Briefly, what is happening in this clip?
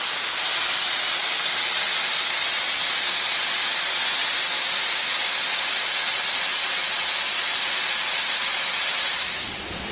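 NSW C38-class steam locomotive 3801 standing and venting steam from around its front end: a loud, steady hiss.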